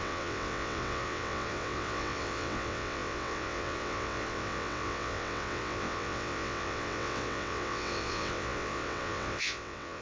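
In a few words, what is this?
lighter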